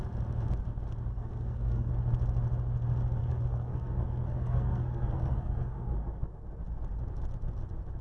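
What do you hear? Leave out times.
Steady engine and road noise inside a vehicle's cab at highway cruising speed.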